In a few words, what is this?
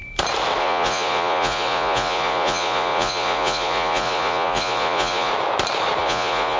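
pistol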